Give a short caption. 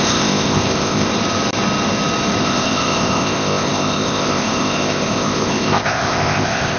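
Military helicopter's turbine engines and rotor running steadily, a dense noise with a constant high whine.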